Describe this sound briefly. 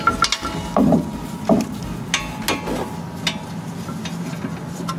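Ratchet wrench with an 18 mm socket unscrewing the already-loosened rear brake caliper bracket bolts: short runs of pawl clicking and scattered metal clicks and clinks.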